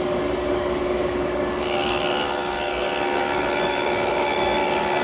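Power saw fitted with a dado blade running steadily, then cutting a dado into pre-finished plywood drawer stock from about one and a half seconds in, when the sound turns louder and harsher.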